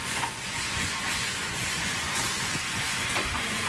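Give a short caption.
Hot caramelised sugar hissing and sputtering steadily as cream is whisked into it.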